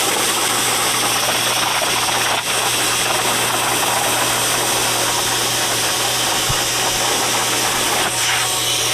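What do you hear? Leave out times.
CNC plasma table's torch cutting steel plate over a water table: a loud, steady hiss of the plasma arc over a constant hum, with water splashing under the cut.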